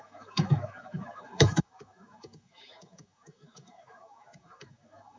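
Computer keyboard keys clicking one after another as a search term is typed. Two louder knocks come first, in the first two seconds.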